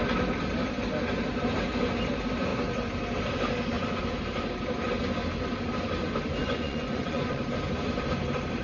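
Loud, steady machinery drone with several constant humming tones through it, unchanging in level.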